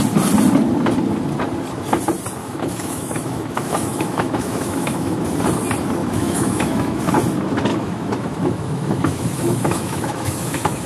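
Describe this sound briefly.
Steam hissing from a 7¼-inch gauge GWR 1101 dock tank locomotive standing in steam, with a rumble and fine clicking of rail wheels.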